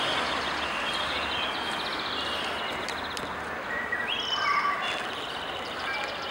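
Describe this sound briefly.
Outdoor ambience.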